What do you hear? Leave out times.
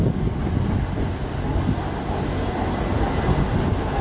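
Southern passenger train running past close by on the near track: a steady rumble of wheels on the rails.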